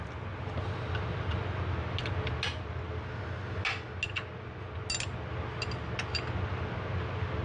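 Sharp metal clinks of a combination wrench against the nuts and studs of a Volkswagen Beetle's transmission nose mount as the nuts are turned, about eight clinks, most of them in the middle few seconds. A steady low hum runs underneath.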